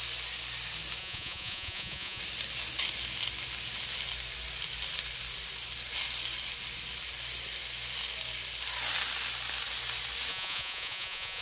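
Steady sizzling hiss from a wok heating on the stove while fish are laid into it, growing a little louder for a moment about eight and a half seconds in.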